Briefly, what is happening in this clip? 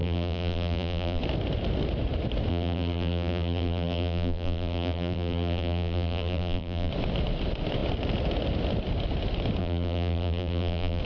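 Airflow buffeting the camera microphone during paragliding flight: a loud, steady rush of wind noise, heaviest in the low range.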